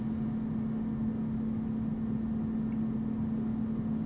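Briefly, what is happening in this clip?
Steady hum at one constant low pitch over a background of room noise.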